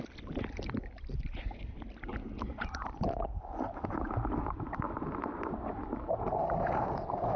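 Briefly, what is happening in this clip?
Muffled underwater sound of hands digging into a sandy, seagrass-covered seabed: rumbling and sloshing water with many small knocks and clicks.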